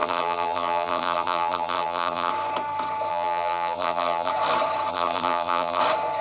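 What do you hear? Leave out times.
Toy Miele W1 washing machine's small electric motor turning the drum in a wash, a steady whine over a buzzing rattle as the machine vibrates.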